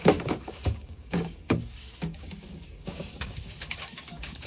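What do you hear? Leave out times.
Irregular clicks, knocks and a few dull thumps of things being handled and set down.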